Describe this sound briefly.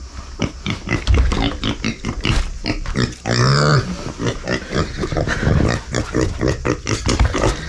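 Micro pig grunting in quick short bursts.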